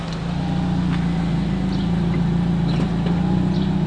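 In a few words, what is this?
car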